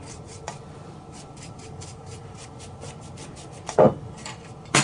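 A paintbrush stroking and dabbing thick, gritty baking-soda paint onto a ceramic bird figurine: quick, rhythmic scratchy strokes several times a second. Two louder knocks come near the end.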